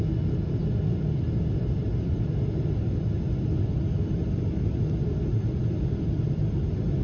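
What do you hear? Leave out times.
Cabin noise inside a Boeing 777-300ER on final approach.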